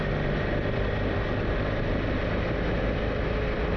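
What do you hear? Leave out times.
BMW F800GS parallel-twin engine running while the motorcycle is ridden, with wind noise rushing over the microphone.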